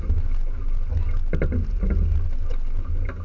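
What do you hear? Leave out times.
Wind rumbling on the microphone of a small sailboat under way, with water splashing against the hull a few times.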